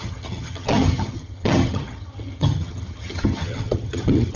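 Children breakfalling on foam martial-arts mats: bodies landing and arms slapping the mat, giving a series of sharp thuds and slaps, about four loud ones a second or so apart with softer ones between, echoing in a hall.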